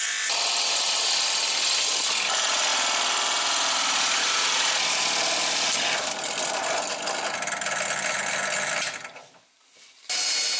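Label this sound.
drill press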